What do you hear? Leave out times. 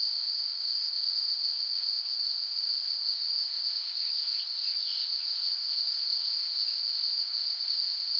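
Crickets chirring in a continuous, steady high-pitched trill that holds the same level throughout.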